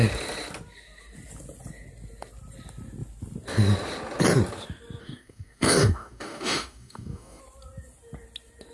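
A young person coughing and making a few brief non-word vocal sounds, the sharpest just past the middle, with quiet stretches and faint handling noise between.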